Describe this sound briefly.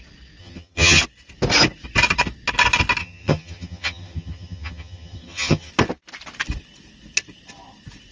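Galvanized square steel tube and a steel ruler being handled on a steel workbench: irregular sharp metallic clinks, taps and short scrapes, with quiet gaps between them.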